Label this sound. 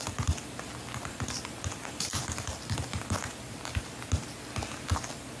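phone typing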